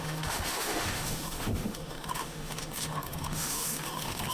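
Water splashing and sloshing as a hooked striped bass thrashes at the surface, in irregular surges with scattered clicks, over a faint steady hum.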